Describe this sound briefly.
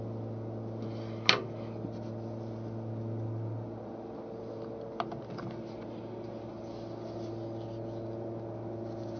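Small wooden workpieces being handled and set down on a workbench.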